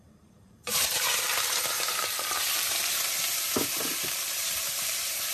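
Sliced pork going into hot oil in a pot: quiet at first, then a loud, steady sizzle bursts in about half a second in, with a wooden spatula stirring the meat.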